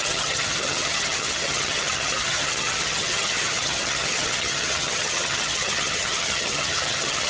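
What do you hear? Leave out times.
Steady rain falling, a dense even hiss without a break.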